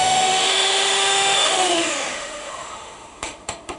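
Electric hand mixer running steadily with its beaters in cake batter, then switched off about two seconds in, its motor whine sliding down in pitch as it winds down. A run of sharp taps follows near the end.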